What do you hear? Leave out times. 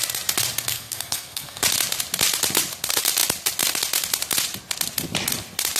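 Fireworks crackling in a dense, continuous stream of rapid pops.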